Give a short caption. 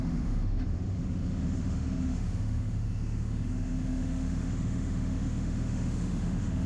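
JCB 4CX backhoe loader's diesel engine running steadily, heard from inside the cab, while its hydraulics work the backhoe arm and bucket.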